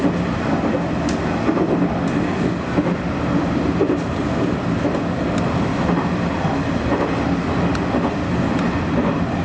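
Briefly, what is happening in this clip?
Nishitetsu electric express train running on track, heard from inside at the front of the cab end: a steady rumble of wheels on rail under a constant hum.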